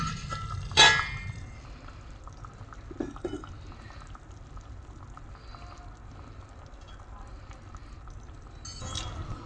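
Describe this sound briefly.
Metal clinks against a stainless steel cooking pot.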